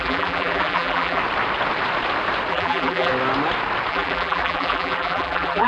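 A studio audience applauding steadily.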